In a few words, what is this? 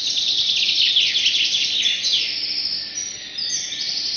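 songbirds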